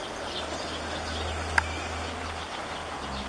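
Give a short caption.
Outdoor background ambience: a steady hiss with faint bird chirps and a few sharp clicks.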